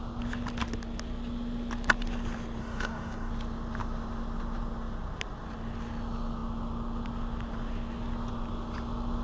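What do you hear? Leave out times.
Mercedes-Benz Citaro C2 city bus standing with its engine idling.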